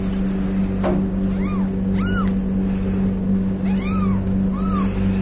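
A ten-day-old kitten mewing: about five short, high cries from about one and a half seconds in, the last near the end the loudest and sliding down in pitch. A steady low hum runs underneath.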